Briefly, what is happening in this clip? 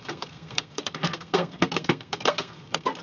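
Hailstones pelting the car's roof and windshield, heard from inside the car: a dense, irregular clatter of sharp ticks and knocks.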